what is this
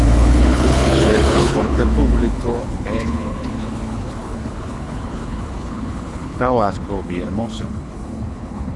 Soundscapes > Urban
Soundwalk from Parque Juárez to Parque Los Pajaritos (Villahermosa, Tabasco) / Caminata Sonora del Parque Juárez al Parque Los Pajaritos (Villahermosa, Tabasco)
It captures the urban soundscape between two parks in Villahermosa, Tabasco (Mexico): from the central and busy Parque Juárez to Parque Los Pajaritos. The recording features street ambience, traffic, voices, birds, and the transition from a noisy urban area to a quieter, green space. Captura el paisaje sonoro urbano entre dos parques de Villahermosa, Tabasco: del concurrido Parque Juárez al Parque Los Pajaritos. Se escuchan sonidos de la calle, tráfico, voces, aves y una transición sonora entre lo urbano y lo natural.
ambient, archivosonoro, binaural, birds, city, environment, field-recording, latinamerica, Mexico, nature, recording, sounds, soundscape, soundwalk, street, students, Tabasco, traffic, urban, urbanenvironment, urbanexploration, villahermosa